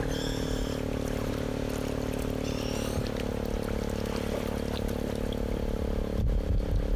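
Water trickling and lapping over the steady hum of a running motor, with a few low knocks near the end.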